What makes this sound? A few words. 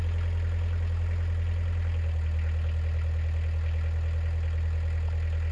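engine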